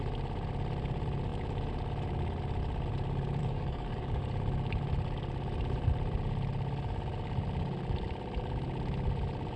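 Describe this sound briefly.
Small boat motor running steadily, an even hum that holds the same pitch throughout.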